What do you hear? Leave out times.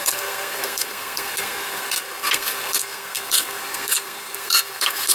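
A metal spoon scraping and tapping in a non-stick frying pan as cooked chicken livers and carrots are scooped out and dropped into a plastic food-processor bowl. It gives many irregular clicks and scrapes over a faint steady hum.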